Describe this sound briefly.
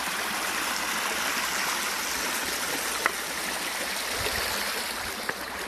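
Shallow creek water running over stones in a small riffle.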